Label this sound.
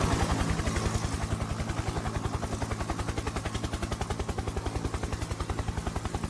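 helicopter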